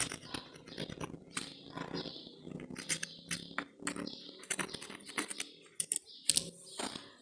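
Irregular small clicks and scrapes of a screwdriver tip working on the small plastic housing of a washing machine thermo-actuator, with a faint steady hum behind.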